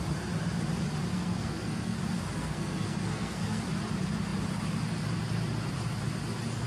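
A motor engine running steadily off-screen, a low even hum with no change in pitch.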